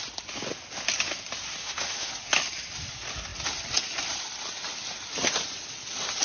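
Dry corn stalks and leaves rustling and crackling as pickers push through them and break ears off by hand, with sharp snaps every second or so.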